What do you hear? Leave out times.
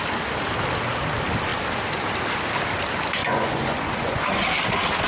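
Shallow floodwater running steadily over the ground.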